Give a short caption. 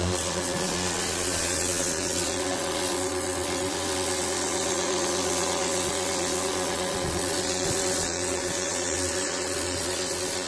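A pressure washer running steadily.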